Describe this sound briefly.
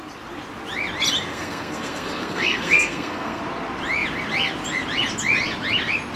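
A mixed aviary flock of small cage birds (finches, lovebirds and budgerigars) chirping.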